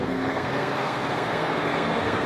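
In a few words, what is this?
crane truck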